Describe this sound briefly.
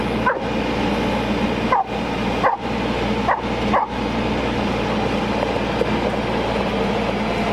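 TYM T574 tractor's diesel engine running steadily.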